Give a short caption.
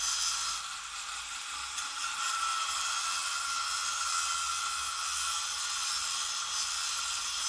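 Angle grinder cutting into a steel light pole: a steady high whine over a hiss of cutting.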